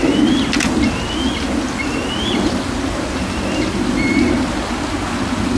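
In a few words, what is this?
camera shutter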